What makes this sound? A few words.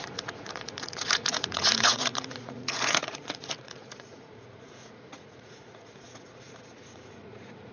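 card pack wrapper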